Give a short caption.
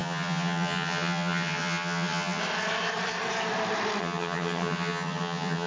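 A pack of mini stock race cars running at speed, their four-cylinder engines droning loudly and steadily, with engine pitches slowly rising and falling.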